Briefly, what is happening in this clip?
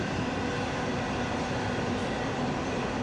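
Double-stack intermodal freight train cars rolling past at a steady speed: a continuous noise of steel wheels on rail, with faint steady high tones running through it.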